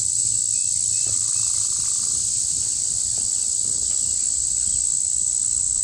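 Insects calling in a steady, high-pitched drone, with a few faint short chirps about half a second in.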